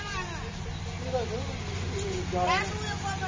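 Steady low hum of an engine running at idle, with people's voices over it.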